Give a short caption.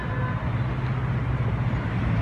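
City traffic noise: a steady low rumble of cars.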